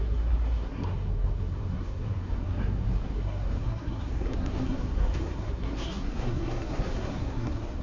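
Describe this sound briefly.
Double-decker bus engine and drivetrain running as the bus drives along, heard from inside on the upper deck.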